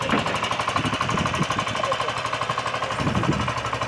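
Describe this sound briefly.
Long-tail boat's unmuffled engine running steadily at speed, a fast rattling drone, with a few low thuds along the way.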